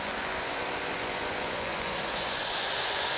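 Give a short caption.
Corded hammer drill boring a hole into a concrete slab with a long masonry bit.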